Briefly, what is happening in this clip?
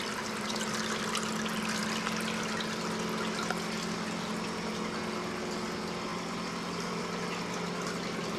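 Water trickling and splashing steadily as it cascades down through a tier of hanging plastic-bottle planters filled with clay pebbles into a fish tank, an aquaponics circuit. A steady low hum runs underneath.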